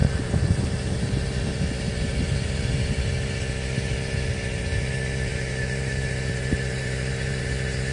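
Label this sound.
engine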